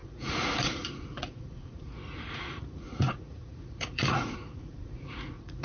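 A few sharp clicks and knocks of a circuit board being handled and turned over in its holder, the loudest about four seconds in, with faint rustling between.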